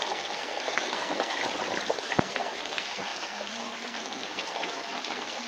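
Koi thrashing together at the pond surface: a continuous wet splashing and sloshing of water, full of small ticks and pops, with a single sharper knock a little under two and a half seconds in.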